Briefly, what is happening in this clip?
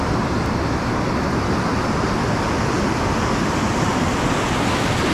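Ocean surf washing in steadily, with wind on the microphone.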